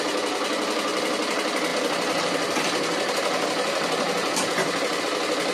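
Motor-driven domestic sewing machine running steadily at speed, a fast even clatter of stitching through quilt layers over a steady motor hum. A brief sharp click about four and a half seconds in.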